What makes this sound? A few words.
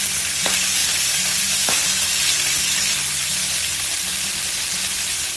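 frying food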